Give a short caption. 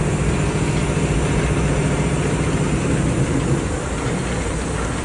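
Dorner adjustable incline belt conveyor with a plastic modular belt running: a steady low motor hum and belt rattle under a continuous hiss.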